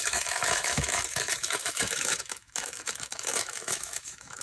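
Sheets of decorative planner stickers and their packaging crinkling and rustling as they are handled, with irregular crackles that pause briefly a little past halfway and thin out toward the end.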